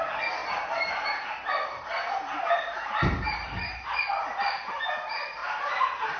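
Many dogs barking over and over in shelter kennels. The short barks overlap throughout, with a brief low rumble about two and a half seconds in.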